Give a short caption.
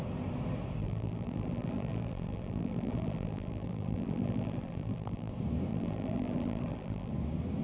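Vehicle engine running at low speed, a steady low rumble, as the vehicle slowly reverses to strip a hanging deer's hide with a strap.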